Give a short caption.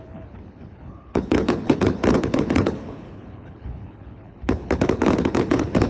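Fireworks display.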